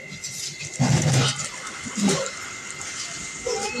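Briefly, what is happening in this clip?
A domestic cat meowing several times.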